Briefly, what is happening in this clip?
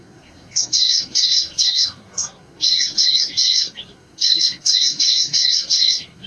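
Male olive-backed sunbird singing in fast bursts of repeated high, upswept chips.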